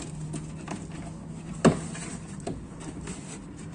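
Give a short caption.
Scattered clicks and knocks of a plastic car front skirting panel and its clips being pressed and worked by hand.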